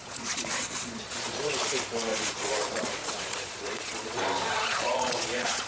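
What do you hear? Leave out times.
Indistinct voices of people talking, with the rustle of nylon cord and backpack fabric being handled as the cord is tied to the pack.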